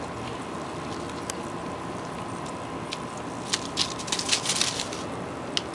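Dry leaves crackling and rustling on a concrete patio, a few single ticks and then a cluster of short crackles from about three and a half seconds in, over a faint steady hum.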